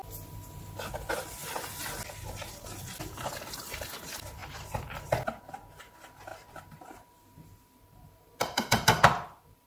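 Metal wire whisk beating gram-flour batter in a bowl: faint, irregular scraping and ticking strokes, with a short run of louder clicks near the end.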